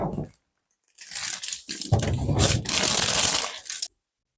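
Plastic bag of carrots crinkling and rustling as it is handled and pushed into a refrigerator, with a brief rustle at the start and a longer crackling stretch with a few dull knocks from about a second in.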